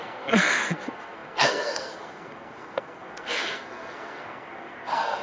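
A hunter breathing heavily close to the microphone: four loud, gasping breaths one to two seconds apart, breathless with excitement just after shooting a buck.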